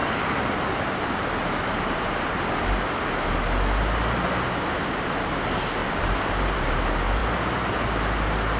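Steady rush of muddy floodwater running over a rocky road, with the low rumble of a heavy lorry's engine as it crawls through, the rumble coming in about two and a half seconds in.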